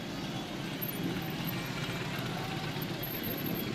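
Many motorcycles of mixed types riding slowly past in a close convoy, their engines blending into a steady mix of engine sound.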